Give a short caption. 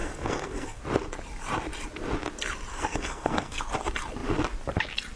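Close-miked crunching of frozen flavoured ice chunks being bitten and chewed, a dense crackle that goes on without a break.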